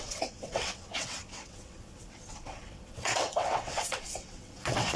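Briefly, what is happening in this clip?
Handling sounds of a mains power lead being fitted to a desktop PC: scattered light clicks, rustles and knocks.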